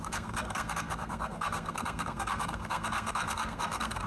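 A plastic scratcher tool scraping the latex coating off a scratch-off lottery ticket, in quick, rapid back-and-forth strokes, several a second.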